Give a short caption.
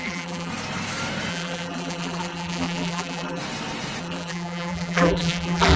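Miele washing machine starting its spin.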